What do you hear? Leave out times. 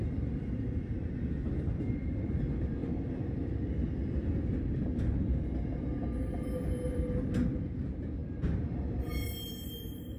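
Container freight train rolling past: a steady rumble of wagons on the rails, with clicks from wheels passing over rail joints and short high wheel squeals now and then.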